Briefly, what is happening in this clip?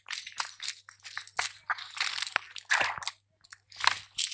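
A cast net rustling and crunching as hands pull fish out of the tangled mesh on the ground: short, irregular scrapes and crackles.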